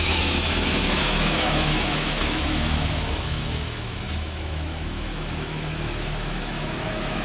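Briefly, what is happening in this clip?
Motor vehicle traffic passing on a nearby street, picked up by a smartphone's microphone.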